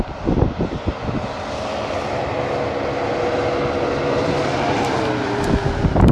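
Off-road 4x4's engine running under load as it ploughs through deep snow, holding a steady pitch and then dropping off about four and a half seconds in. A few thumps near the start.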